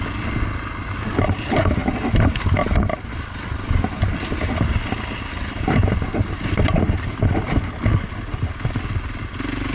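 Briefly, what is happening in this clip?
Husqvarna dirt bike engine running as the bike is ridden over a rough trail, the throttle opening and closing so the engine note rises and falls, with frequent sharp knocks and rattles from the bike jolting over bumps.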